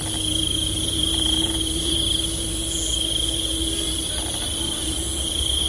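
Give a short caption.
Continuous chorus of crickets and other insects: a very high steady trill and a lower one that swells in pulses, over a low background rumble.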